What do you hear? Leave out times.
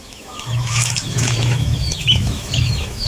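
Chickens clucking, with small birds chirping over and over in the background.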